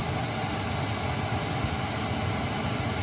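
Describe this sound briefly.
A steady low machine hum runs under the uncorking of a wine bottle with a wing corkscrew.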